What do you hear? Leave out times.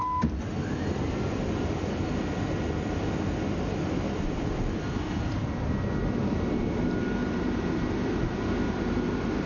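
Steady even air noise from a fan or air conditioner.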